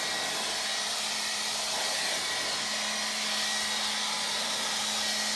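Handheld blower running at full speed, a steady rush of air with a motor whine, blowing dust out of an upright vacuum cleaner. It comes up to speed at the start and is switched off near the end.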